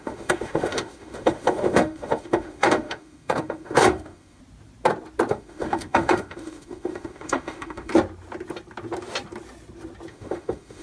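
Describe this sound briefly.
Irregular small clicks, taps and rustles of wires being handled and pushed into the terminals of an irrigation controller's terminal board, with a faint steady hum underneath.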